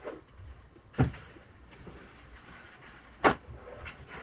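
Handling noise while paper towels are fetched: two sharp knocks about two seconds apart, the second the louder, with light rustling between.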